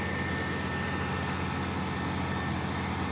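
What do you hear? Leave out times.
Diesel engine of a Tadano CREVO 250 rough-terrain crane. It idles.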